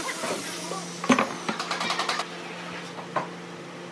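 Wooden boards being handled on a workbench: a short squeak at the start, a sharp knock about a second in, then a few lighter clicks and taps over a steady low hum.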